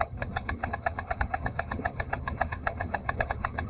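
Computer mouse button clicked rapidly and evenly, a steady run of light clicks at about nine a second, to step a graphing-calculator emulator's trace cursor along a graph.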